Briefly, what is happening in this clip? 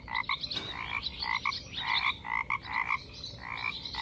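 Frog croaking.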